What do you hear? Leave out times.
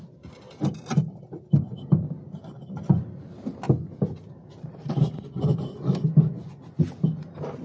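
Irregular knocks, clicks and scrapes of a metal air-bag mounting bracket being worked loose by gloved hands and pulled out of a motorhome's rear suspension.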